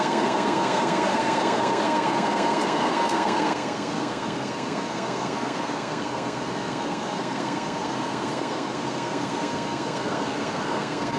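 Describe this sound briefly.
Idling emergency-vehicle engines: a steady engine rumble with a constant hum.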